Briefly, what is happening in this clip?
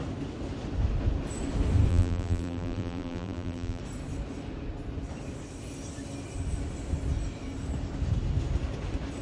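Autorack freight cars of a passing train rolling by at close range: steady wheel-on-rail noise with a constant tone running under it and scattered clicks.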